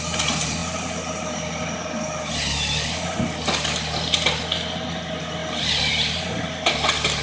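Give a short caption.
Timberjack wheeled harvester's diesel engine running steadily with a steady whine, while repeated knocks and cracks come from the crane and harvester head working the timber.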